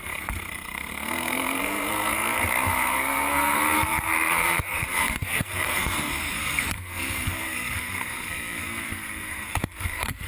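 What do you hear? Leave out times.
Dirt bike engine revving up and falling back again and again as it is ridden round a motocross track, with its pitch climbing and dropping several times. Wind buffets the helmet-mounted microphone and short knocks come from the bumps.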